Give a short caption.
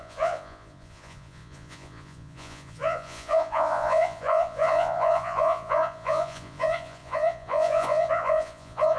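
Dogs barking in quick, high-pitched runs.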